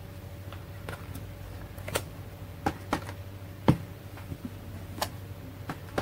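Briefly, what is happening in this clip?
Light, irregular taps and clicks of a clear stamp being dabbed on a black ink pad and pressed onto the paper page, about a dozen soft knocks over a faint low hum.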